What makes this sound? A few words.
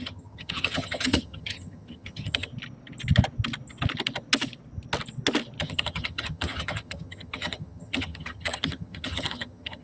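keyboard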